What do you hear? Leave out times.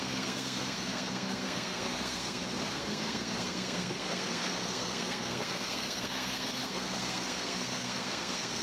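A boat's motor running at a steady speed, its low hum shifting slightly in pitch now and then, under a constant rush of water and wind.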